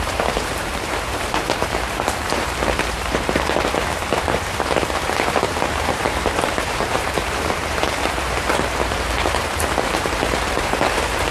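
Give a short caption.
Heavy rain falling on a tarp overhead: a steady hiss packed with many close, sharp drop hits.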